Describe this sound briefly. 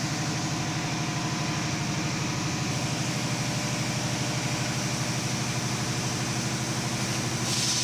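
Steady electric-motor hum of a running radial drill machine.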